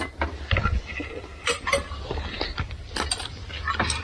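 Fork on a plate: a few faint, scattered clicks and scrapes of cutlery.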